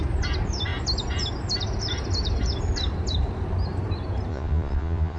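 A bird calling in a quick series of short, high notes, about three or four a second, that trail off about three and a half seconds in. Under it runs a low, steady rumble of wind on the microphone.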